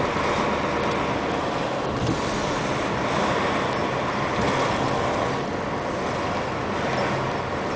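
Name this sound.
truck traffic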